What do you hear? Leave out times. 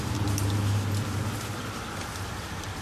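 G-scale model train running on the garden track.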